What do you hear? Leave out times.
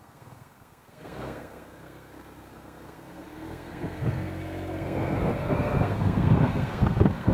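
Honda ADV150 scooter's single-cylinder engine accelerating away from a stop.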